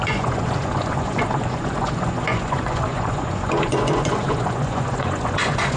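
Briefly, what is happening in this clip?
Pot of chicken broth boiling, a steady bubbling with scattered pops, as the broth reduces and thickens toward a gravy. A few sharp knocks of a metal ladle against the pot stand out.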